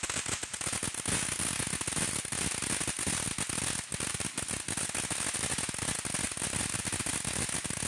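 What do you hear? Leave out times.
Ground fountain firework spraying sparks with a dense, continuous crackle and a high hiss.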